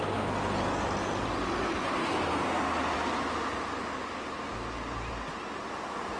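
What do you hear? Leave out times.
Cars passing on a road, the tyre and engine noise swelling as each car approaches and fading as it goes.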